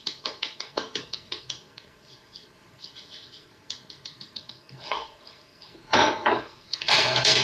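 Plastic flour sieve tapped by hand over a mixing bowl to shake flour through: a quick run of light taps, about six a second, then sparser taps, and two louder clatters of knocks near the end.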